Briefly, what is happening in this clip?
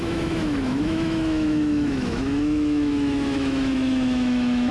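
Onboard sound of a Yamaha sport bike's engine at speed.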